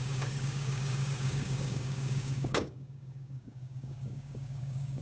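1972 Chevrolet Camaro's 350 small-block V8 with headers idling steadily. A single sharp click comes about halfway through.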